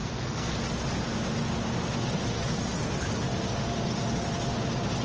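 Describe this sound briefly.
John Deere 3350 tractor and its trailed Zmaj 222 corn picker running steadily while picking corn, engine and picker machinery loud and close.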